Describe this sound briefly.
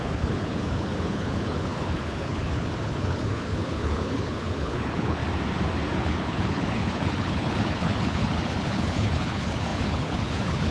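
Waterfall rushing: a loud, steady wash of falling water.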